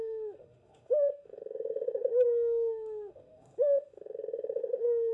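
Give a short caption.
Caged Barbary dove (puter) cooing in a deep voice: a short note.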